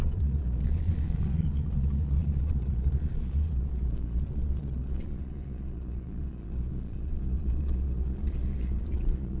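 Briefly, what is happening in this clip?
Steady low rumble of engine and road noise heard inside the cabin of a moving Mazda car.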